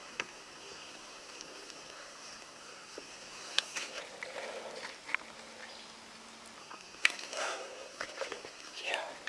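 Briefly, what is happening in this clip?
A man whispering and breathing close to the microphone in a few short bursts, with light rustling between.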